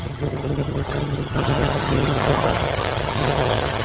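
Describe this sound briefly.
Off-road 4x4's engine revving hard and unevenly under load, the revs rising and falling again and again over a dense rushing noise.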